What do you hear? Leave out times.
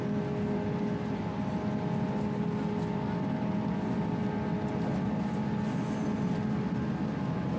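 A 185 series electric train heard from inside a passenger car while running.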